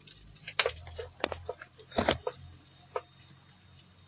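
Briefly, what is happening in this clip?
A kitchen knife chopping spring onions on a wooden cutting board.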